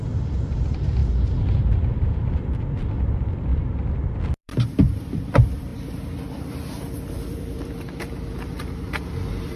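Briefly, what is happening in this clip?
Low road and engine rumble inside a moving car's cabin.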